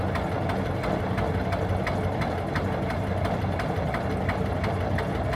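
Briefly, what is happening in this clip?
Sabb Model G single-cylinder marine diesel running steadily at about 360 rpm with an even, knocking beat.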